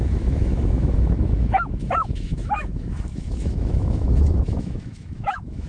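English Springer Spaniel giving short, high play barks: three in quick succession about one and a half seconds in, then two more near the end, over steady surf and wind noise on the microphone.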